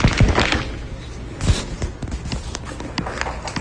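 Handling noise from a phone being moved while it records: scattered clicks, knocks and rustles, busiest in the first second, over a faint low hum.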